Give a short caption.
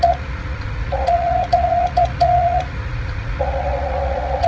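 Morse code sidetone from a transceiver: a steady tone of about 700 Hz keyed on and off in dits and dahs by hand on a Lionel J-38 straight key, sending the CQ call in repeated groups with pauses between them. Faint clicks come with the keying.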